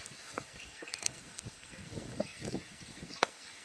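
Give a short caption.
Players' voices calling across a cricket field.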